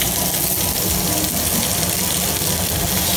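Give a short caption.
Entrecôte steak and green peppers sizzling on a hot Staub cast-iron grill pan, a steady frying hiss as the meat is seared.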